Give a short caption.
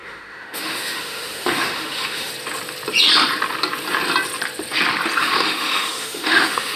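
Raw kerupuk crackers being stirred in hot, bubbling oil in a metal wok: a spatula scraping and turning the crackers, with the oil sizzling.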